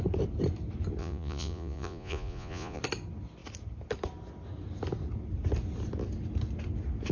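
Scattered dry crackles and clicks of dried chili pods being handled, their stems snapped off.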